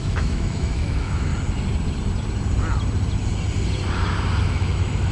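Electric-powered RC P-40 model flying at a distance: a steady low hum with a faint rushing that swells about four seconds in as it comes around. A couple of sharp clicks sound just at the start.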